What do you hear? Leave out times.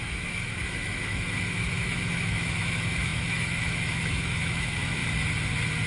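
Motorboat engine running under way, with water rushing along the hull and wind on the microphone.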